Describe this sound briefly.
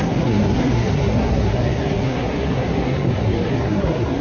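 Steady rumble of ocean surf and wind.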